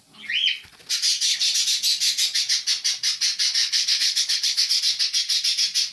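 A bird chirping rapidly and shrilly, about ten chirps a second, starting about half a second in after a single rising-and-falling call and breaking up into scattered chirps near the end.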